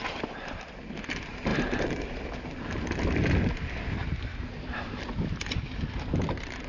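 Mountain bike riding down a rough dirt trail: tyres rolling and skidding over the ground while the chain and frame rattle and clatter. The sound drops out completely for a moment near the end.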